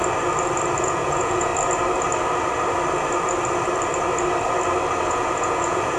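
Class 47 radiator cooling fan running with a steady whir over the idling Sulzer 12LDA28 diesel, a recording of the real locomotive played through the model's DCC sound decoder and speaker (function F20).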